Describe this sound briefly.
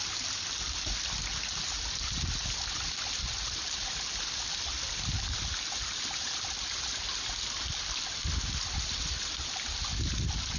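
Steady hiss of fine water spray and trickles falling from a rock cliff onto the surface of a lake.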